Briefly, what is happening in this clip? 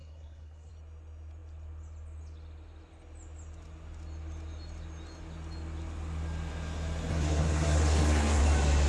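Green SNCF Infra diesel locomotive hauling ballast hopper wagons approaches and passes.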